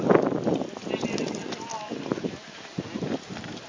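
A horse galloping on grass, its hoofbeats heard under people talking nearby; the talk is loudest in the first second and then drops away.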